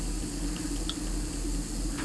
Woodbridge, UK - leaky connection with spray & drip